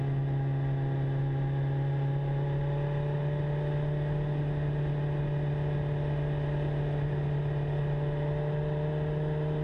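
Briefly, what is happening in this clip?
Suzuki GSX-R 750 inline-four through a Mivv GP aftermarket exhaust, ridden on the road.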